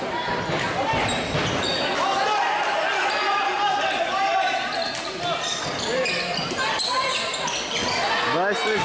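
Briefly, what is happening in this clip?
Handball bouncing on an indoor court, with several voices calling and shouting over it in a large hall.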